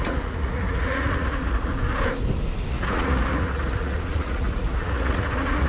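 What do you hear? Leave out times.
Mountain bike descending a dirt flow trail: wind buffeting the microphone with a heavy low rumble, tyres rolling on packed dirt, and frequent short clicks and knocks as the bike rattles over bumps.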